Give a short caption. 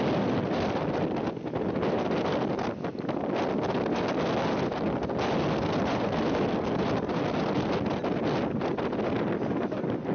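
Wind blowing across the microphone.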